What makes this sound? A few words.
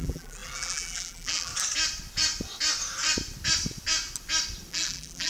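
goose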